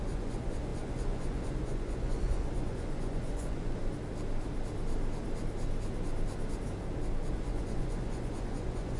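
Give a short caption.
Graphite pencil shading on drawing paper: the lead scratching steadily in quick, even strokes.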